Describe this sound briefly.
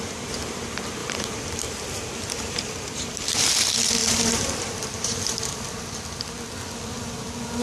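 Honeybee swarm buzzing as a steady low hum with an overtone above it. A few brief hissy noises cut across it.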